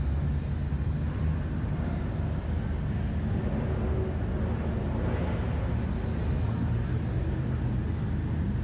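Car engine running steadily: a continuous low drone with no change in pitch.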